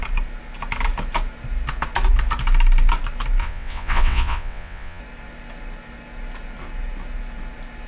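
Typing on a computer keyboard: a quick run of keystrokes for about five seconds, then a few scattered, fainter clicks.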